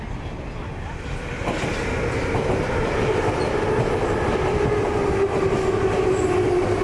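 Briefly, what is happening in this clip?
Moscow Metro Ezh3 subway train pulling into the platform and braking.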